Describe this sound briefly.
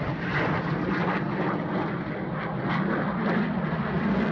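Jet noise from a Panavia Tornado's twin RB199 afterburning turbofans as the jet flies past low overhead.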